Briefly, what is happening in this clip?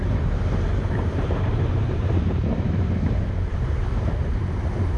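Car driving at low speed, heard from a dashboard-mounted camera.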